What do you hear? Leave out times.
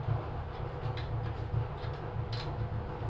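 A steady low mechanical rumble, like a running engine.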